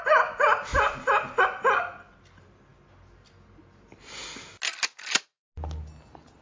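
A woman laughing in quick, high-pitched bursts, stopping about two seconds in; later a short breathy sound and two sharp clicks.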